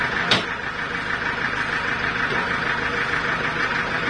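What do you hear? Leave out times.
Sawmill engine running steadily at idle with its saw not cutting, a fast even drone.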